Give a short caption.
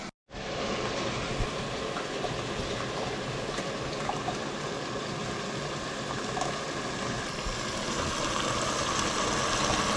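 Liquid cooking in a stew pot on the stove.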